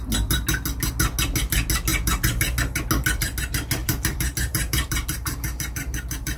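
Fork beating eggs in a bowl: the tines strike and scrape the bowl in a quick, even rhythm of about five strokes a second, stopping shortly before the end.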